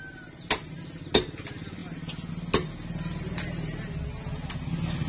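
A broad knife chopping raw chicken against a wooden stump block: three sharp chops, under a second in, near a second and a half, and near three seconds, with a few lighter knocks between. A motor vehicle's engine hums low underneath and grows louder toward the end.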